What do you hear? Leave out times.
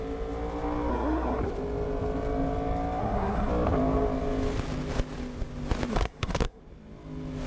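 Yamaha R1's crossplane inline-four engine heard from the rider's seat while riding, its note rising and falling with the throttle and stepping down several times.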